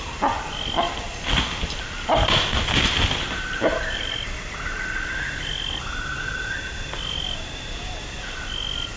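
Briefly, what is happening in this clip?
Red junglefowl moving through dry leaf litter.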